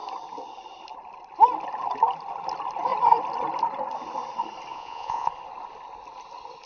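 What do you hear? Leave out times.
Scuba divers' regulator exhalations heard underwater.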